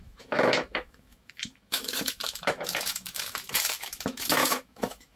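Clear plastic packaging bag crinkling as it is handled. The crinkling comes in scattered bursts at first, then in a dense run from about halfway in to near the end.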